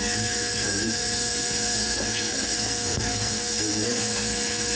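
Steady electrical hum on the audio feed, with one sharp knock about three seconds in. The performers put the background noise down to the sound being hooked up through the Edisto electric supply.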